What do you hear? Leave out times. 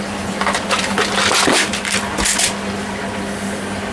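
Scattered light clicks and rattles of small objects being handled on a workbench.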